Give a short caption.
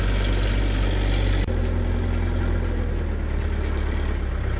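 UHI compact tractor's diesel engine running steadily.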